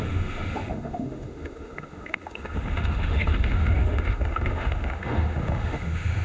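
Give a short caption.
Scuba diver breathing underwater through a regulator.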